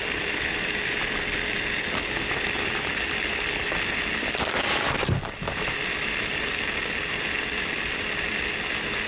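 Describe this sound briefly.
Mini butter croissant dough sizzling inside a closed waffle maker, a steady rain-like hiss.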